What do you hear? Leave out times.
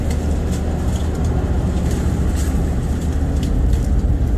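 Steady low outdoor rumble, with faint scattered ticks and rustles from lychee branches being handled as the fruit is picked by hand.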